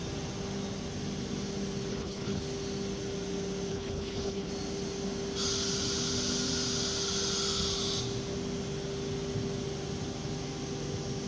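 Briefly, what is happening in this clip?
Industrial CNC router running with a steady mechanical hum and one steady tone throughout.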